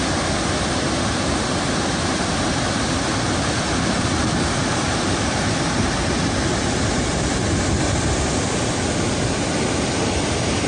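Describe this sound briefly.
Steady rushing of the river current below a dam, an even hiss with small swells in level.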